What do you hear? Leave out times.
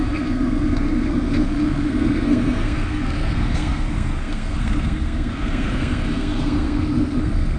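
Steady road noise from a vehicle moving along a street: a continuous low rumble with a constant hum over it, unbroken throughout.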